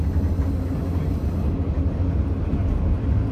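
Steady low rumble of a CPH railmotor ('Tin Hare') running along the track, heard inside its wooden driver's cab, with a steady engine hum under the noise of the wheels and body.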